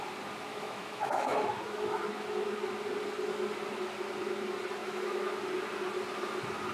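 Seibu 2000 series electric train running, heard from inside the car: a steady drone with a constant hum tone under the running noise. A short, loud burst of clattering knocks comes about a second in.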